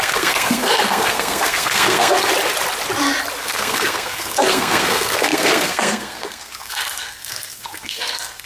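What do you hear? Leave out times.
A woman surfaces in deep water inside a well.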